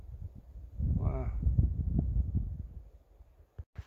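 A man's brief wordless voiced sound about a second in, over a low rumble of wind buffeting the microphone and short knocks of footsteps on a trail. The sound drops out suddenly near the end.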